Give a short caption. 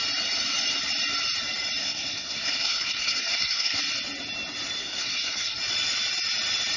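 Several coupled Indian Railways electric locomotives running past, with the rumble of their wheels on the rails under a steady high whine of several tones.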